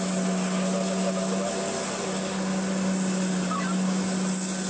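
Diesel engines of a Hitachi EX2500 mining excavator and a Komatsu HD785 haul truck running with a steady, even drone and a constant low hum.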